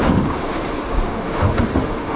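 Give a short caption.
Wind buffeting the microphone and water slapping against the hull of a small aluminium tinny, in irregular gusts and swells.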